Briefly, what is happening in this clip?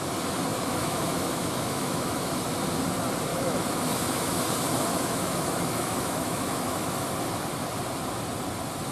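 Sea surf breaking and washing in steadily.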